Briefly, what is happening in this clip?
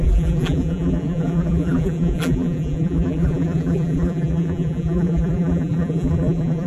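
Steady cabin noise of an Airbus A319 taxiing in, engines at idle, with a low hum throughout.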